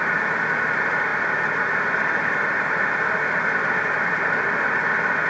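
Steady hiss of band noise from an amateur radio transceiver receiving single sideband (USB) on the 6-metre band, cut off sharply above about 2.5 kHz by the receive filter, with no readable signal in it.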